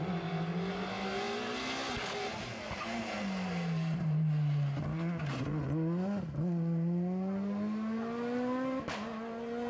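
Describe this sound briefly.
Rally car engines at full throttle, the pitch climbing through each gear and dropping at the shifts and when lifting off for a corner. The note breaks off and starts afresh a couple of times as different cars pass.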